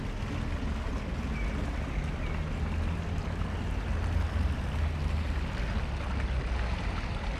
Fontaine Honfleur
Fontaine intermédiaire entre les deux deux lavoirs Saint Léonard à Honfleur (Calvados)